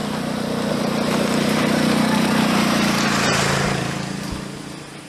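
Motor scooter engine passing by: it grows louder to a peak about three seconds in, then fades away.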